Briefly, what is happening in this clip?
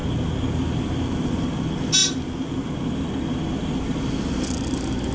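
Steady hum of a Dover hydraulic elevator's pump motor as the glass car rises, with a few sharp clicks.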